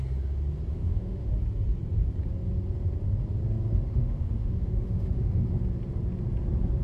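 Low, steady rumble of a car's engine and road noise heard from inside the cabin while driving, its pitch shifting slightly as the engine speed changes.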